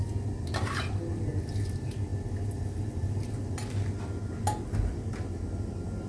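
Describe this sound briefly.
A few scattered clinks and knocks over a steady low hum.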